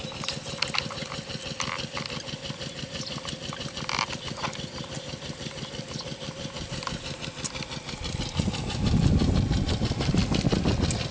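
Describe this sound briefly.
An engine running steadily with a fast, even pulse.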